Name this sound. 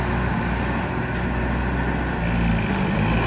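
bulldozer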